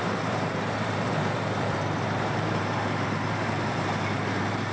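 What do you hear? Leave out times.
International 966 tractor engine running steadily under load while pulling a New Holland 1465 haybine mower-conditioner cutting alfalfa.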